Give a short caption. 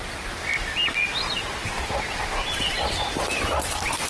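Dogs panting and sniffing at a pile of split firewood.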